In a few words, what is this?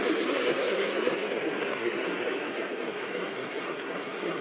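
water deluge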